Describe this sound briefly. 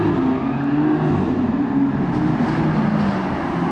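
BMW M4 G82's twin-turbo straight-six engine running under throttle as the car drives up, its pitch wavering up and down.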